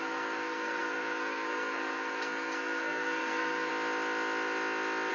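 Yong Heng portable high-pressure PCP air compressor running steadily while filling an air rifle, a loud, even whine made of many steady tones.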